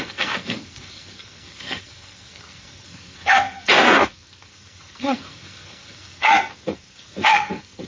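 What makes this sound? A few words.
dog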